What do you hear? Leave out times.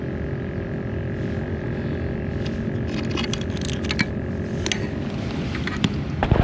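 Light metallic clicks and clinks from handling a caught fish with a metal lip gripper and stringer.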